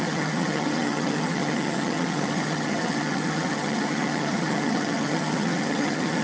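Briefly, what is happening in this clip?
A truck's engine idling, heard from inside the cab: a steady drone with a slow, even pulse.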